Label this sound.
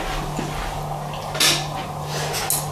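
dishes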